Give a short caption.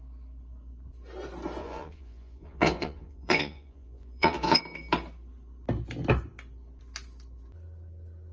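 Glass jars and a drinking glass being handled on a kitchen counter.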